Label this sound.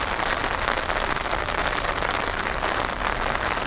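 rain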